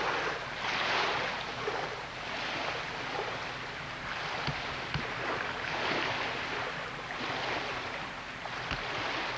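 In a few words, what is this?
waves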